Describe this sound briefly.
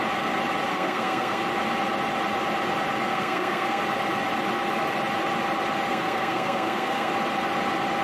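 Mondial Gallic 16 metal lathe running steadily under power, turning a metal shaft, with a constant whine from its headstock gearing.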